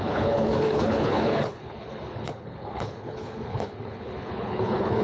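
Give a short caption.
Aerial fireworks shells bursting: about ten sharp bangs at irregular intervals, some close together, over a continuous rumbling background.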